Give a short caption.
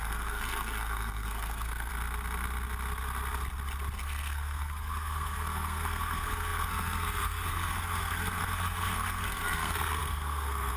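Racing kart engine running at speed, heard from a camera mounted on the kart, with a heavy low rumble.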